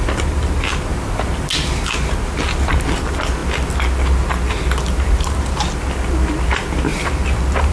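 Close-miked chewing and biting of sauce-covered crinkle-cut fries: many short, irregular mouth clicks and smacks over a low steady hum.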